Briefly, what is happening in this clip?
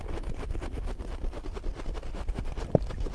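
Freezer frost being bitten and chewed close to a lapel microphone.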